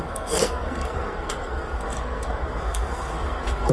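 A person chewing a mouthful of spicy noodles, with a sharp knock near the end, over a low steady rumble.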